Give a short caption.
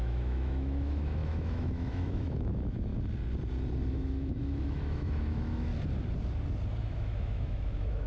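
BMW R1250 GS's 1254 cc boxer twin engine running under way.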